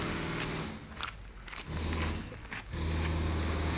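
Steady low hum of a motor running, like an idling engine, over a background hiss; it dips briefly twice.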